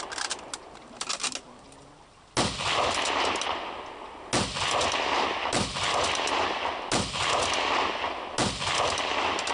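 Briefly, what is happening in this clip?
Rifle shots from prone target shooters firing a rapid series.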